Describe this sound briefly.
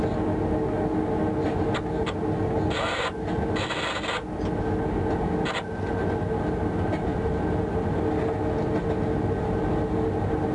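Cab noise of an electric locomotive running at about 58 km/h: a steady hum from its equipment over the rolling noise.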